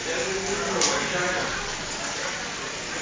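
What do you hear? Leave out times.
Indistinct voices of people talking in a large hall, no words made out.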